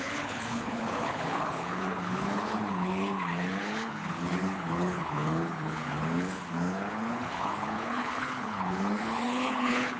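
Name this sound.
drifting car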